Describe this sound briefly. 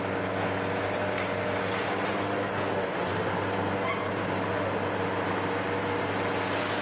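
Hitachi KMC 520 BTV high-reach demolition excavator's engine and hydraulics running steadily under load, with occasional sharp cracks and crunches of concrete as its demolition tool breaks into the building.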